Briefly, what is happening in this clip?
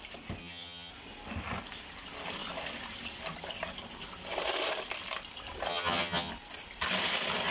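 Live aninikad shellfish being scrubbed together by hand in a plastic bowl under a running tap: a dense clatter of shells clinking against each other, over running water.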